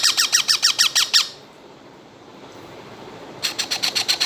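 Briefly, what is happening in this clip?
Ringneck parakeet chicks giving food-begging calls while being hand-fed.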